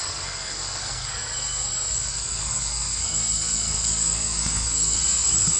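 A steady, high-pitched insect chorus whining without a break, with a low rumble underneath.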